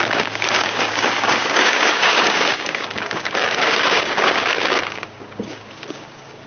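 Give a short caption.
Potting mix poured from a bag into a container and crumbled by a gloved hand.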